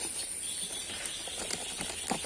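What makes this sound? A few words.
rustling vegetation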